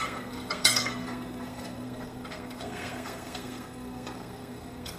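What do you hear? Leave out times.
Scattered metal clinks of a wrench and bolts against a steel engine adapter plate being test-fitted to a diesel engine's flywheel housing, over a steady low hum.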